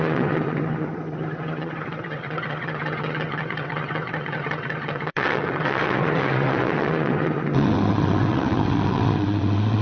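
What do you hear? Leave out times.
Big muscle-car V8 engines running as the cars drive slowly past.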